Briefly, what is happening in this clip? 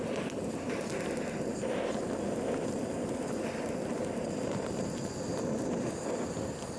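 Butane gas torch on a canister burning with a steady rushing hiss that swells now and then as it lights a pile of dry twigs.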